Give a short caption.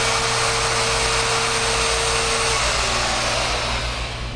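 Ryobi router with a 45-degree chamfer bit running at full speed with a steady whine.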